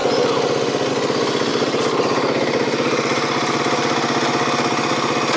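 Four-wheeler ATV engine running steadily, its firing pulses even. A single brief knock comes near the end.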